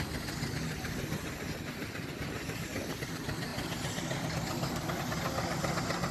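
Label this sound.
steam traction engine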